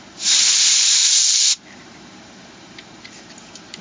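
A jet of air hissing in one burst of about a second and a half, starting and stopping sharply. It is blown at the NTC thermistor of a MOSFET airflow sensor to cool it.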